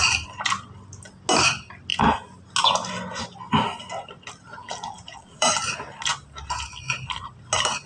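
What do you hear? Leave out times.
A person chewing and crunching food with the mouth close to the microphone, while a metal spoon clinks and scrapes on a plate now and then.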